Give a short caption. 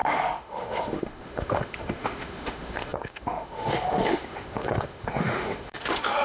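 A man drinking from a bowl, close to the microphone: a run of irregular slurps and gulps with wet mouth clicks.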